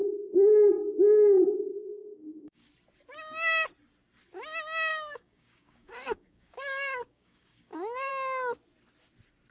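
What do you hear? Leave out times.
A string of different animal calls.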